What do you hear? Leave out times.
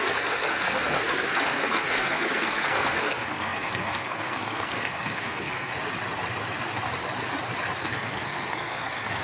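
Water running steadily through a muddy irrigation channel and pouring from a pipe into a flooded paddy, a continuous rushing.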